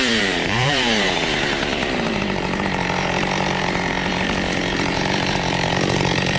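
Husqvarna chainsaw working a log: its engine pitch dips and climbs again about a second in, holds steady under load through the cut, then revs up and drops near the end. The chain is dulling very fast on soil and small stones embedded in the storm-felled wood.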